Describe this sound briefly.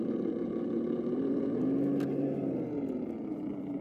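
Simulated truck engine sound from an ESS-One sound module in an Axial SCX10 II Trail Honcho RC crawler, its pitch rising and falling with the throttle as the truck crawls over rocks.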